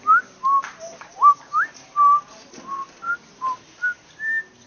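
Someone whistling a tune: about a dozen short clear notes, several sliding upward and a couple held a little longer, with no accompaniment.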